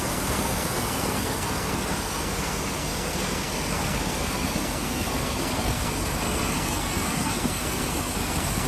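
Tractor-driven threshing machine running steadily: the tractor engine's low drone under the dense whir of the belt-driven threshing drum and fan, as dry crop stalks are fed in.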